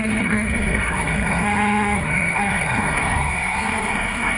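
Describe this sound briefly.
Go-kart engine heard onboard while racing: its pitch climbs as it accelerates and drops as it slows, several times over.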